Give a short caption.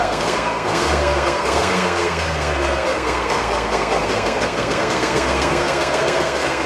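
Harley-Davidson motorcycle riding round the wooden wall of a Wall of Death drome, its engine revving.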